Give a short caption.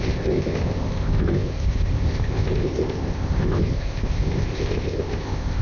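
Wind buffeting the microphone of a camera on the bow of a rowing shell, with water rushing along the hull as the boat is rowed. The sound swells and eases in a repeating rhythm.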